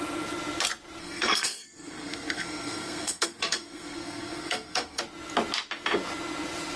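Irregular sharp metallic clicks and clinks as the router's collet is loosened by hand and the V-bit is taken out and set down, over a steady low hum.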